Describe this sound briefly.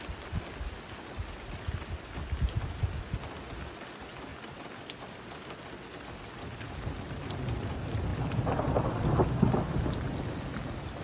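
Heavy rain hissing steadily, with a few close drops ticking.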